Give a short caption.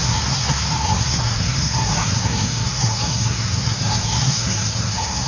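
Outdoor ambience: a steady low rumble under a constant high-pitched drone.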